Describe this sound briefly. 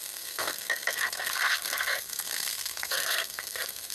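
Food sizzling in a frying pan, with a utensil stirring and scraping in bursts.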